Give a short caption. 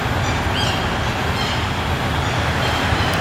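Steady outdoor background rumble and hiss.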